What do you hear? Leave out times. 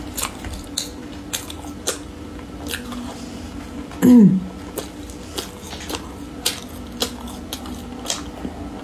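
Chewing and biting soft mini cream puffs dusted in crumbs, close to the microphone: a run of small, scattered mouth clicks over a faint steady hum.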